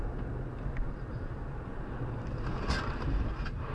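Steady, loud vehicle noise from engine and road, with a brief noisier burst about three seconds in.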